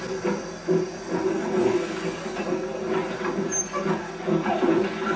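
Small steam tank locomotive working away from standstill, its exhaust beating in a run of repeated chuffs over a hiss of steam.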